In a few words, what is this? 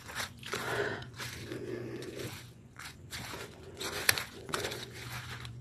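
footsteps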